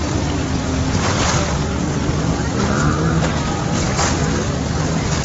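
Small waves washing in over a flooded shoreline, with wind on the microphone and a faint low hum underneath. Two brief splashes come about a second in and again about three and a half seconds in.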